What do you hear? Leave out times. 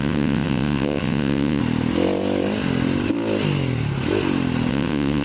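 KTM 350 EXC-F single-cylinder four-stroke dirt bike engine under way, its revs rising and dropping back again and again as the throttle is worked. A few sharp knocks come from the bike over the rough trail.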